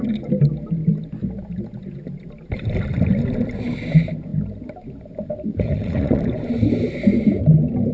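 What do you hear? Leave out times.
Scuba diver's regulator breathing underwater.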